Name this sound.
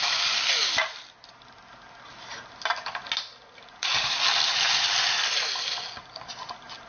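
electric screwdriver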